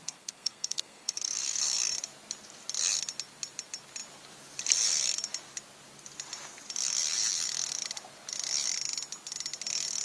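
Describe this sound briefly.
Fishing reel being cranked in short spells, a high ratcheting whir with brief pauses, as a hooked walleye is reeled in. One sharp click sounds late on.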